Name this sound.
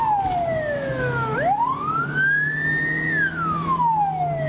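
siren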